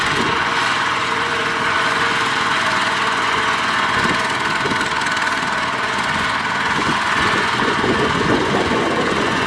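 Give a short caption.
Single-cylinder diesel engine of a two-wheel walking tractor running steadily while it pulls a trailer loaded with rice sacks, its wheels churning through mud.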